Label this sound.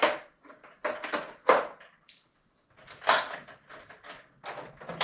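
breaker panel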